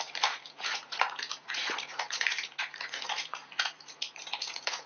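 A sealed paper mailing envelope being pulled and torn open by hand: rapid crinkling and crackling of the paper in quick, irregular bursts.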